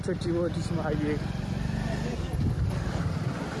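Motorcycle running at low road speed, heard from the saddle as a steady low rumble.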